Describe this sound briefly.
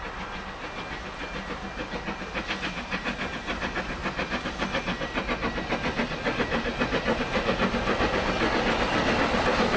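Beyer-Peacock 2-4-0T steam tank locomotive hauling a train of carriages: a fast, even beat of exhaust chuffs that grows louder as it approaches and passes close by, with the carriages clattering over the rail joints.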